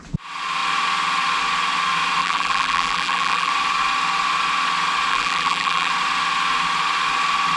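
Benchtop milling machine switched on with a click, its spindle running up to speed within about half a second, then running steadily with a high whine while a small drill spot-drills a port in a brass steam-engine frame; it stops at the end.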